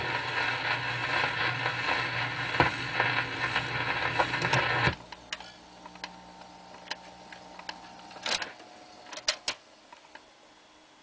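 1946 Farnsworth radio-phonograph at the end of a 78 rpm record: the worn stylus hisses and clicks in the run-out groove, then the sound cuts off suddenly about four and a half seconds in as the automatic record changer lifts the tonearm. The changer mechanism then hums faintly and clicks as the arm swings back, with a cluster of sharp clicks a few seconds later.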